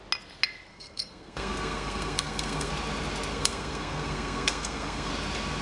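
A few sharp metallic clinks as the steel axe head is handled on the anvil. From about one and a half seconds in, the steady rush of a blower-fed forge fire with a constant hum and scattered crackles, as the axe head is heated.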